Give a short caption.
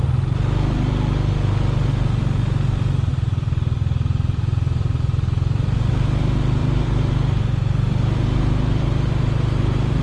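Motor vehicle engine running steadily close by, its low note shifting slightly a few times.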